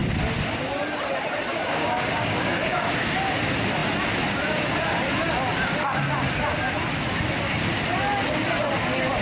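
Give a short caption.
Steady rush of falling water from a waterfall into a swimming pool, under the overlapping chatter of a crowd of people.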